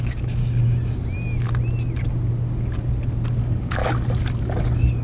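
Steady low hum on open water, with scattered clicks and rustles of a small fish being handled and unhooked, and a few short high chirps.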